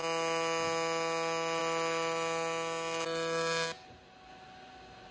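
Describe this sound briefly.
AC TIG welding arc on aluminum from a Miller Dynasty 280 set to a 165 Hz AC frequency at 280 A.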